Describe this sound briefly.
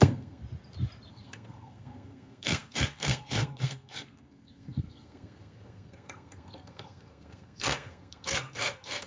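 Sharp knocks.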